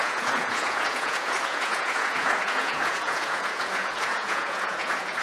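A small seated audience clapping steadily.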